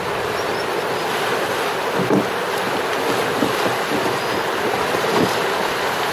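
Steady rushing noise of the fast-flowing river and wind on the microphone. A single sharp knock about two seconds in, with a few fainter knocks later.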